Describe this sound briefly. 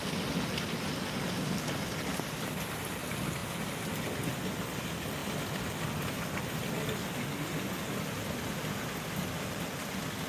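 Heavy rain falling in a steady downpour.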